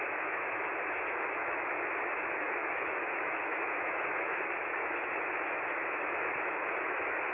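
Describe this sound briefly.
Shortwave receiver on 40-metre single sideband with no station coming through: a steady, even hiss confined to the narrow voice passband, as the band noise is heard while a reply is awaited.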